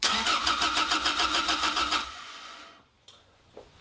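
Toyota MR2 Mk1's 4A-GE 1.6-litre twin-cam four-cylinder cranking on the starter motor at an even pulse of about eight to nine a second for about two seconds without catching, then winding down. It turns but won't fire: the engine has spark but no fuel.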